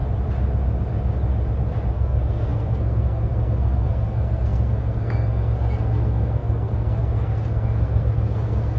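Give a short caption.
Tank cars of a freight oil train rolling slowly past, a steady low rumble with scattered clicks of wheels over the rail and a few faint, short wheel squeals.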